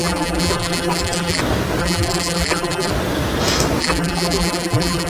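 Three sharp computer mouse clicks spread over a few seconds, with a few fainter ticks between them, over a steady low room hiss.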